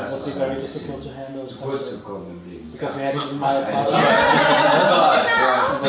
Ein Bild macht durch, Der Kanal, Weisestr. - Ein Bild regt an, Der Kanal Weisestr. 59
Zwei Freunde malen ein Bild in 24 Stunden. Das Triptychon während der Entstehung. Die Maler stellen aus heute abend, 30. Januar im Kanal, Weisestr. 59, 20 Uhr
Deutschland, European Union